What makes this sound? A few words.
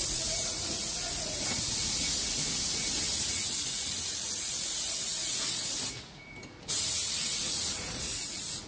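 spray gun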